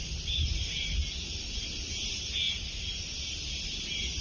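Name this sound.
insects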